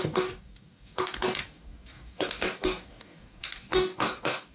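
Rubber mallet tapping a Stihl MS 200T chainsaw's crankcase in quick runs of three to five taps with short pauses between them, to work the two case halves apart.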